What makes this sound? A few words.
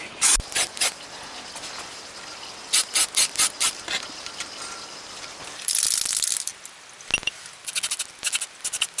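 spray can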